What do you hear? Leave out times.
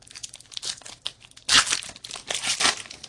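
Baseball card pack wrapper being torn open and crinkled: a few light rustles.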